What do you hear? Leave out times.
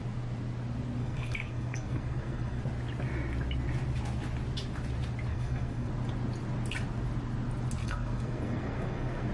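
Small clicks and wet sounds of a seasoning sauce being made in a glass mug: soy sauce poured in, thick chili paste stirred with a wooden spoon, and minced garlic added with a metal spoon. A steady low hum runs underneath.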